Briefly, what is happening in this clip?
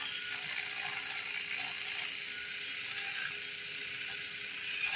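ENCHEN Blackstone 3 electric shaver running steadily, its pop-up trimmer cutting stubble on the neck and chin, with small scattered crackles of hairs being cut.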